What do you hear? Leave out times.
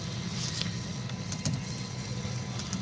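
Steady low hum, with a few faint short clicks scattered through it.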